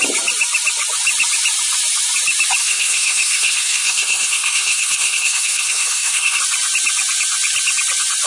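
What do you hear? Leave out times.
A workshop tool running with a loud, steady hiss.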